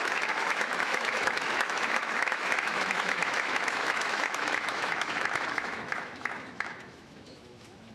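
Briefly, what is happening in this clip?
Audience applauding steadily.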